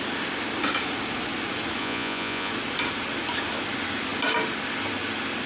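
A wooden spatula stirs a thick curry in a nonstick kadai, knocking against the pan a few times; the loudest knock comes about three-quarters of the way through. A steady hiss runs underneath.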